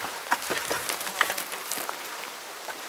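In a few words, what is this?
footsteps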